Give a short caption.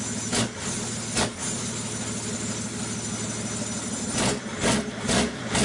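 BMW M57D30 3.0-litre straight-six common-rail diesel running on an engine stand just after its first start.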